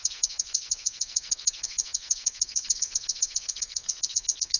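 Japanese bush katydid (Ducetia japonica) calling: a series of short, high ticks that speeds up from about five to about seven a second.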